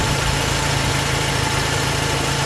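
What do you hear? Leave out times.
Car engine idling steadily.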